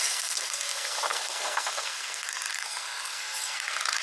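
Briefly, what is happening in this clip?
Small metal pick scraping the arc-burnt copper contact pads of a power window switch to clean them.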